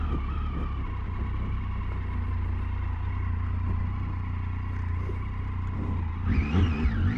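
Triumph Tiger 800's three-cylinder engine running at low speed as the motorcycle rolls slowly over a dirt track and pulls up. About six and a half seconds in, a brief wavering high-pitched sound rises and falls over the engine.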